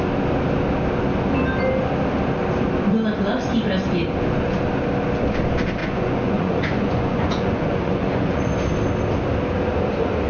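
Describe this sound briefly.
Cabin noise inside a KAMAZ-6282 electric bus on the move.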